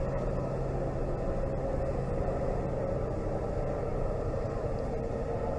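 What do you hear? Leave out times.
Steady low drone of the lake freighter Indiana Harbor's diesel engines, four 20-cylinder General Motors diesels, as the ship passes close by under way.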